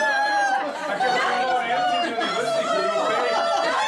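Several actors' voices wailing and crying out in staged lament, with long, high, drawn-out cries overlapping one another.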